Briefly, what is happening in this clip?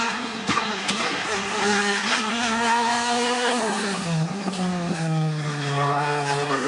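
Opel Astra hillclimb race car's engine running hard.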